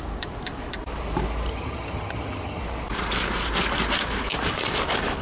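A knife cutting through a bundle of fresh taro stalks, a rapid run of sharp cracks and snaps starting about halfway through. Before that there are only a few faint light clicks.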